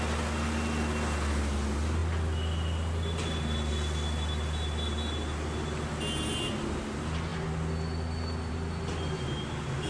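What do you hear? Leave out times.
Busy street traffic: vehicle engines running close by.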